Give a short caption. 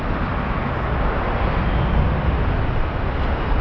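Jet airliner engines running at an airport: steady, loud jet noise.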